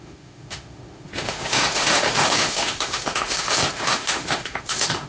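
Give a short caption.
Crinkly snack bag of tortilla chips crackling, the chips inside rattling, as a hand rummages in it for a chip.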